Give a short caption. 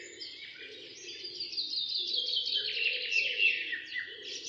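Songbirds singing.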